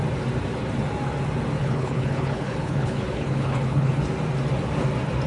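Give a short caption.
A steady low hum.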